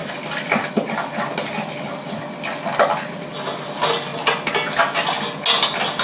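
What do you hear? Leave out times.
An English Bulldog eating from a food bowl on a tiled floor: the bowl clinks, knocks and scrapes in scattered irregular strokes as he eats.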